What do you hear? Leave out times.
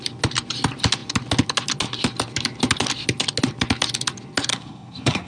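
Typing on a computer keyboard: rapid, uneven runs of key clicks.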